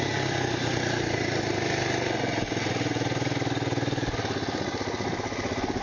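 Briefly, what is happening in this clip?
1985 Honda ATC250SX three-wheeler's single-cylinder engine running under way, its pitch rising and falling again and again as the rider speeds up and eases off.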